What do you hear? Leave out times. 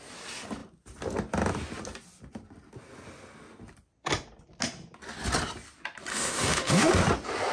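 Toys and their packaging being handled: irregular rustling and scraping with sharp clicks, in short spells broken off by abrupt silences.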